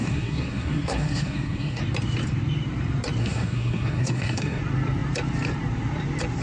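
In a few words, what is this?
hoe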